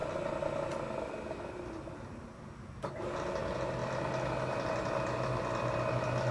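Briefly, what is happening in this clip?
Variable-speed Bridgeport milling machine head starting up in back gear.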